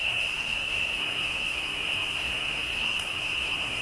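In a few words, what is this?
frogs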